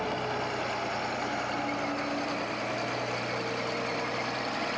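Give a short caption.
Clark Michigan 75B wheel loader's diesel engine running, growing steadily louder as the loader works.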